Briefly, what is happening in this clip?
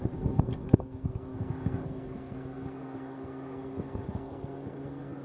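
A boat motor running with a steady hum.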